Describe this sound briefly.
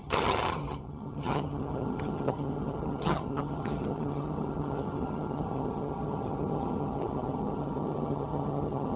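Ridgid 18V cordless impact driver hammering steadily as it works the bolts holding a truck's skid plate, with a few brief pauses and sharp clicks where the trigger is let go.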